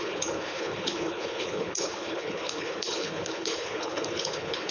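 Mustard seeds spluttering in hot coconut oil in a kadai: a steady soft sizzle with irregular sharp pops, several a second, as the seeds burst.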